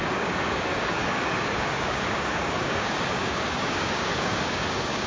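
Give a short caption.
Ocean surf breaking and washing up a sandy beach: a steady rush of noise.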